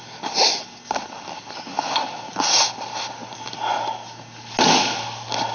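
Punches landing on a hanging heavy punching bag: several irregular smacks with a few short hissing bursts between them, the loudest hit about four and a half seconds in.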